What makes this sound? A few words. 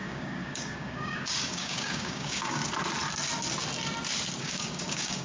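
candy wrapper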